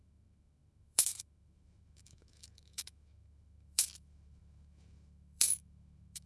Sound effects > Objects / House appliances
Coin noises recorded using the Zoom H2 Handy recorder under a blanket to avoid reverb as much as possible. Sorry for the breathing noises, it's hot under a blanket.